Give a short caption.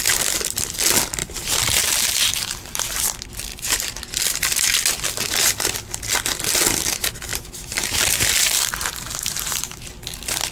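Plastic wrappers on sports card packs crinkling and tearing as they are opened by hand: a continuous run of irregular crackles.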